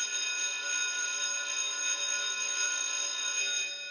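Electric bell ringing continuously with a metallic shimmer, then stopping about four seconds in, its tone ringing on and fading.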